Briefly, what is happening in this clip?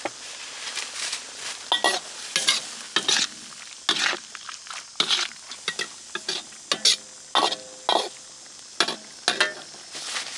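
Stainless steel ladle stirring in a steel wok of simmering stir-fry, with irregular metallic clinks and scrapes against the pan, a few of them ringing briefly.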